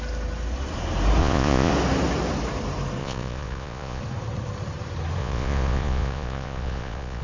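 Jeep Wrangler Rubicon's 4.0-litre straight-six running as the Jeep pulls away and drives through deep snow, swelling about half a second in and again around five and a half seconds in.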